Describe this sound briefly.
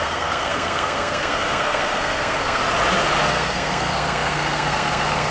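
Caterpillar 3516 V16 diesel engine of a Cat XQ2000 generator set starting from cold.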